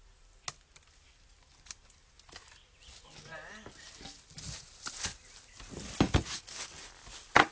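A loose wooden board being handled and put down: scattered knocks and a sharp click, then a few heavy thumps about five and a half to six and a half seconds in.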